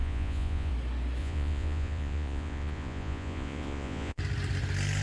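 Steady low rumble of vehicle noise, then about four seconds in, after a short dropout, a motor vehicle engine idling with an even hum.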